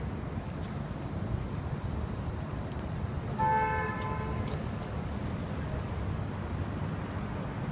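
A car horn sounds once, a steady two-tone toot about a second long, midway through, over a constant low rumble of street traffic.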